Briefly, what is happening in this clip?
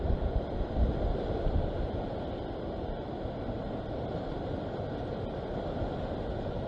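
Steady wind rumbling on the microphone over the wash of choppy open sea.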